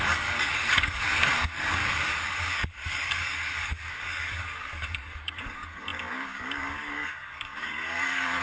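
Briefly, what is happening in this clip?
Yamaha YZ250 two-stroke motocross bike's engine revving up and down as it is ridden hard over sand, with its pitch repeatedly rising and falling. Heard from a helmet camera, with wind rushing over the microphone.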